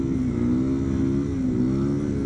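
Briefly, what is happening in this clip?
Kawasaki Z125 Pro's small single-cylinder engine revving up and down under riding.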